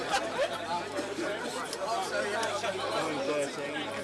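Several people chatting at once, overlapping voices with no clear words, over a steady low hum. One sharp click comes shortly after the start.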